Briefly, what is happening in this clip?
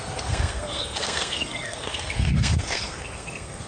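Footsteps on grass and leaf litter.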